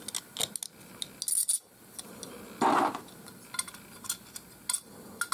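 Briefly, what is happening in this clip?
Scattered small metal clicks, clinks and scrapes of a Stanley 99E utility knife being handled and fitted together: its zinc die-cast body halves and blade knocking against each other.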